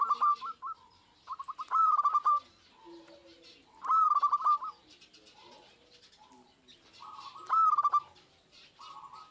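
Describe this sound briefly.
Zebra dove (local perkutut) singing.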